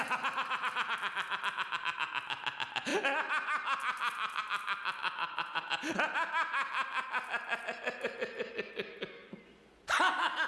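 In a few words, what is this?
laughter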